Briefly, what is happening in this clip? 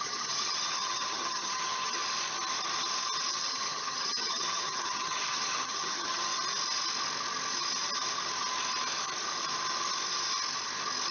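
Pillar drill running a small cutter against the dogs of a gearbox gear to back-cut them, a steady high-pitched whine.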